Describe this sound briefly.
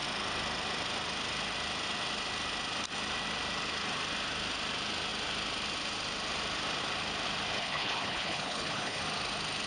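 Heavy-haulage diesel engines of the truck and multi-axle modular trailer running steadily under load as the rig creeps past at walking pace, with an even low pulsing.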